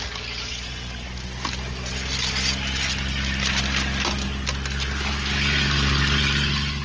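A vehicle engine running steadily with a low hum that grows louder to a peak about six seconds in, with scattered light clicks and rattles.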